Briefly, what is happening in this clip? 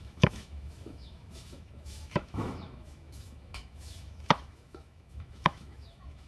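Chef's knife slicing button mushrooms on a wooden cutting board.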